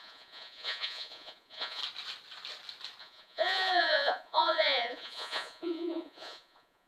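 Wrapping paper crinkling and tearing as a parcel is unwrapped by hand. About halfway through, a girl's voice sounds twice, each sound long and falling in pitch.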